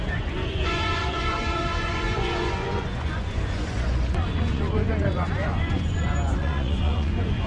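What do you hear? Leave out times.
Busy roadside ambience.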